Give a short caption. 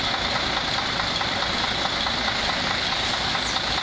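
MAN truck's diesel engine running steadily at low revs as the truck and drawbar trailer creep backwards at walking pace.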